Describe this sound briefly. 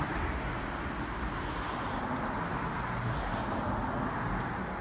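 Street traffic.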